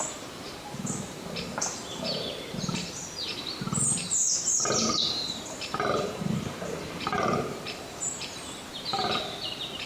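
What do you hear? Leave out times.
Fallow deer buck groaning in the rut.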